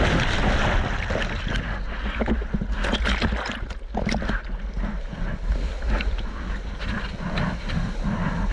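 Churning whitewater heard from a camera pulled under a breaking ocean wave: a steady low rumble of turbulent water against the microphone, with many sharp splashes and bubbling pops throughout.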